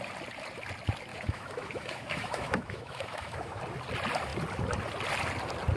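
Wooden paddles stroking through lake water beside a small boat, with water swishing and splashing, two broader swells of water noise late on, and a few light knocks in the first seconds.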